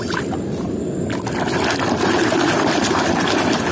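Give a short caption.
A hand swishing and splashing water in a plastic tub.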